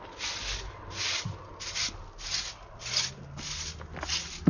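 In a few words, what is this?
broom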